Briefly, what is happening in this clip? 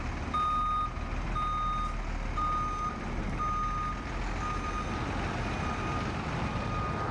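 1992 Ford L8000 box truck's engine running steadily as the truck drives and maneuvers.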